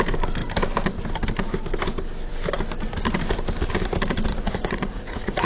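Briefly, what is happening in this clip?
Keys of a 2024 14-inch MacBook Pro keyboard clicking in a quick, uneven run as a sentence is typed with two fingers.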